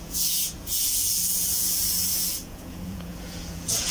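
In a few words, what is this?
spray can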